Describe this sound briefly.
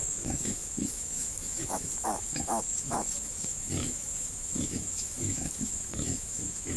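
Pigs grunting.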